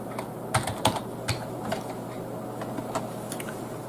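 Computer keyboard typing: a few irregular, faint keystroke clicks, a cluster of them about a second in and a couple more later, over a faint steady room hum.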